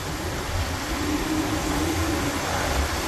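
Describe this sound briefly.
Motorcycle riding at road speed: a steady engine hum under heavy wind buffeting on the microphone.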